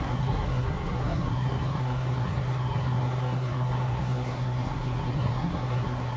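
Diesel engine of a MAN NG 313 articulated bus running with a steady, unchanging low hum, heard from inside the bus.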